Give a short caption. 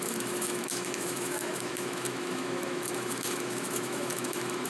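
Cockatiel cracking millet seeds off a millet spray with its beak: a handful of sharp little clicks at irregular intervals, over a steady low hum.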